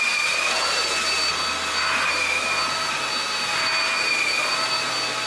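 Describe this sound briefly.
Proscenic F20 cordless wet-dry vacuum mop running as it is pushed across a hard floor: a steady rush of suction with a high motor whine that wavers slightly.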